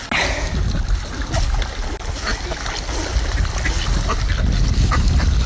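Wind buffeting the microphone, strongest near the end, over a flock of mallards and white domestic ducks splashing in the water as they scramble for birdseed, with a few short quacks.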